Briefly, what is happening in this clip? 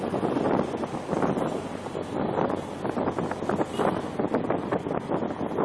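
Wind buffeting the microphone of a moving motorcycle, over a steady engine and road noise.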